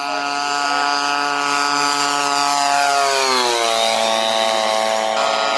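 Radio-controlled scale P-51 Mustang model flying a low pass: a steady multi-toned motor-and-propeller drone that grows louder, then drops in pitch about halfway through as the plane goes by.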